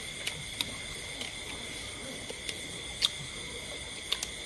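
Steady high-pitched chirring of night insects, with scattered sharp clicks and smacks from people chewing and eating with their hands.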